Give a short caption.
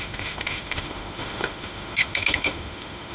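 Small steel nuts, washers and a hex key clinking and clicking against each other and the fixture plate as a brass blank is clamped to a rotary table. The clicks are sharp and scattered.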